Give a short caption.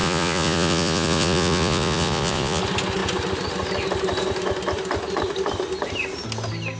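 EM190 10 hp single-cylinder diesel engine running steadily, a fast even chugging of firing strokes.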